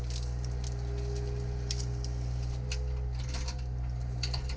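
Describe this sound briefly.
Compact excavator's diesel engine running steadily, heard from inside the cab.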